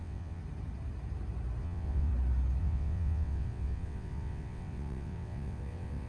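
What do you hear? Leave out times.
A 2022 Ford F-550 work truck's engine idling as the truck rolls slowly forward.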